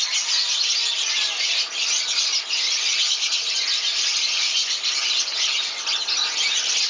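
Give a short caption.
Many caged birds chirping and squawking together in a dense, steady chatter.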